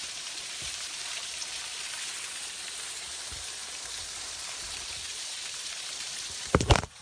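Steady rushing hiss of falling water, broken about six and a half seconds in by a quick cluster of loud knocks.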